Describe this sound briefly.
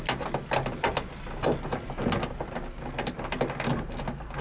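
Hand ratchet with a 10 mm socket and extension clicking in repeated bursts as it drives in and tightens the bolts of a trunk latch, with small metal knocks of the tool against the latch.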